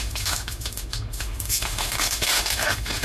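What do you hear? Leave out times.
Foil wrapper of a Pokémon Scarlet & Violet booster pack crinkling in the hands and being torn open.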